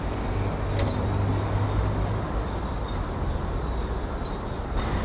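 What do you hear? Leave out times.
Steady low rumble of distant road and rail traffic around an urban railway station.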